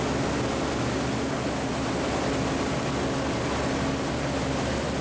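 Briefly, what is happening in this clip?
Steady industrial machinery noise: a constant rushing hum with a few faint steady tones.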